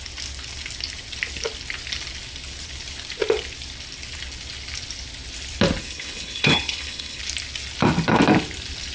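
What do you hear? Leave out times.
Breaded cod frying in hot bacon grease: a steady sizzle. A few sharp clicks and knocks of utensils on dishes sound over it, one ringing briefly.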